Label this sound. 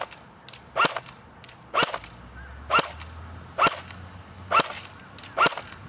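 airsoft rifle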